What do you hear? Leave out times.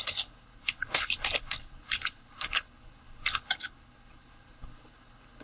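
Typing on a computer keyboard.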